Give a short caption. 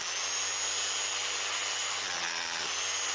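Bosch GBH 2000 2 kg hammer drill hammering its carbide bit into the mortar joint around a brick.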